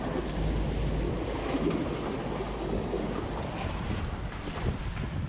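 Surf washing and splashing against jetty rocks, with steady wind noise on the microphone.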